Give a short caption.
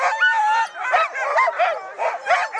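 A team of harnessed sled dogs barking and yipping excitedly, many calls overlapping in a continuous chorus, as working dogs do while waiting to be let run.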